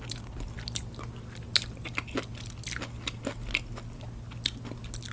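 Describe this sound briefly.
Close-miked chewing with many wet mouth clicks as General Tso's chicken and rice are eaten, over a steady low hum.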